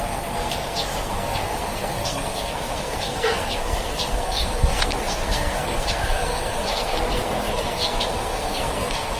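Outdoor ambience with a steady low rumble and many short, scattered high chirps and ticks, and a brief thin whistle-like tone about halfway through.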